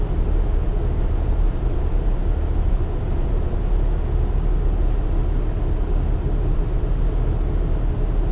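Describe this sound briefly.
Interior ride noise of a 2015 Gillig Advantage transit bus under way: steady engine and road rumble.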